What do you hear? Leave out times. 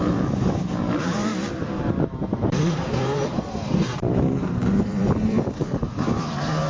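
Motocross dirt bike engines revving hard, the pitch rising and falling as the riders work the throttle. The sound cuts abruptly a couple of times.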